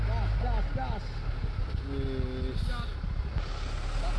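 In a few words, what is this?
truck engine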